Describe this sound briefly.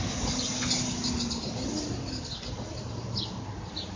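Steady low hum and rumble of outdoor machinery or traffic.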